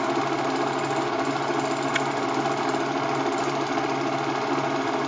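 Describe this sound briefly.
Cine film projector running, its film transport making a steady mechanical clatter that stays the same across the scene changes.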